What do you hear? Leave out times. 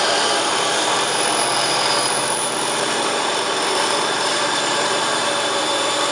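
Studio Pro Precision 2000 band saw running and cutting a curve through a thin sheet of wood.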